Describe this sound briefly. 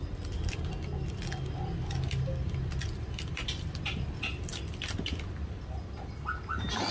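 Small knife cutting and scraping at the fibrous husk of a coconut, a scatter of sharp crackling clicks over a low steady background.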